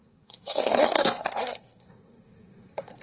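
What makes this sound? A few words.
wrench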